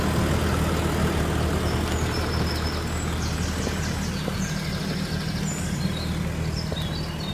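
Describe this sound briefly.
Audi A8 engine idling steadily with a low, even hum.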